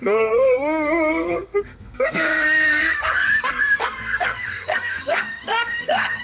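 A woman laughing hard: a drawn-out wavering laugh, then a run of short, breathy laughs at about two a second.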